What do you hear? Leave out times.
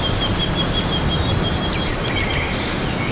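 Small songbirds chirping over steady outdoor background noise.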